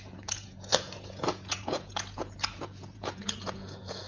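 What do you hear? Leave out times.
Close-miked chewing and mouth noises of a person eating chicken biryani by hand, with many irregular sharp clicks and fingers working the rice on a steel plate. A steady low hum runs underneath.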